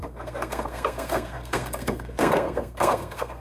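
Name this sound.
plastic packaging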